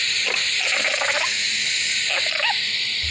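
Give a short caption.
Swivel chair squeaking in short, irregular creaks as a seated person turns slowly on it.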